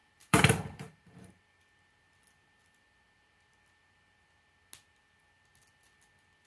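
Plastic K'nex rods and connectors being handled and snapped together: a loud plastic clack about half a second in, then scattered light clicks.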